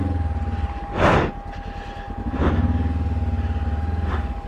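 Honda CB500X parallel-twin engine running at low revs on the move. The throttle eases off about one and a half seconds in and picks up again near the middle. A brief loud burst of noise comes a little over a second in, with softer ones later.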